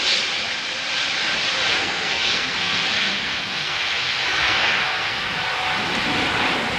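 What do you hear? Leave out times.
Airbus A320neo's Pratt & Whitney PW1100G geared turbofans spooling up to takeoff thrust.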